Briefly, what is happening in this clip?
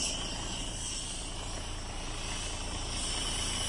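Mercedes-Benz O 530 G Citaro articulated bus with its diesel engine and ZF gearbox, heard under way. A steady hiss and a light engine hum come first.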